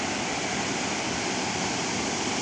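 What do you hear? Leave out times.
A waterfall rushing: a steady, loud wash of falling water with no breaks.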